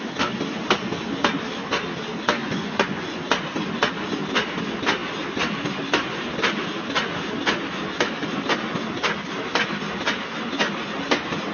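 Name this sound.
forging hammer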